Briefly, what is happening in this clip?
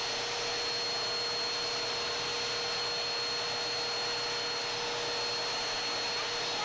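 Bissell PowerForce vacuum cleaner running steadily at full speed, a loud rush of air with a steady high whine from the motor, drawing suction through the hose and dusting-brush attachment.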